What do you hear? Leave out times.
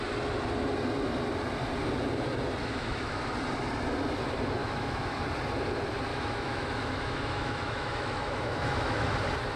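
John Deere tractor pulling a subsoiler through stubble, its engine running steadily under load.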